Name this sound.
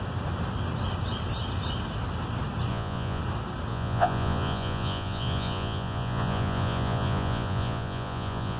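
songbird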